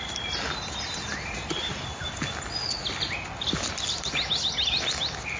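Several songbirds singing and calling, with a fast trill of short down-slurred notes about three and a half seconds in. Footsteps on a sandy dirt path sound underneath.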